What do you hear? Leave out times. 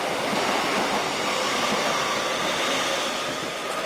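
Taiwan Railway EMU600 electric multiple unit accelerating away from a station: its traction motors whine, rising in pitch as it gathers speed, loud as the cars pass.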